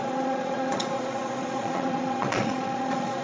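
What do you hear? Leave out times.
Hydraulic tailstock of a 1997 Mazak Quick Turn 20 CNC lathe traversing, over the steady multi-tone hum of the running machine.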